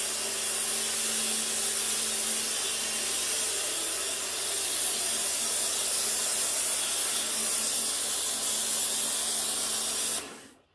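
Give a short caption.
Pressure washer running with a foam lance, spraying a thick coat of cleaning foam.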